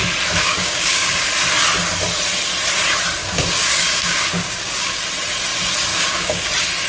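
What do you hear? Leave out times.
Goat meat sizzling as it fries in oil in a metal pot, the browning (bhuna) stage with garlic, ginger and bay leaves.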